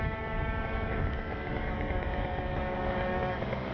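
Gilera Runner FX scooter's 172 cc two-stroke engine running at high revs, then dropping off about three and a half seconds in as the rider slows for a chicane, under heavy wind rush on the microphone.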